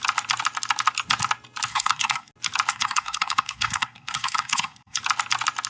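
Rapid keyboard typing, quick clicks in bursts of about a second with short pauses between them.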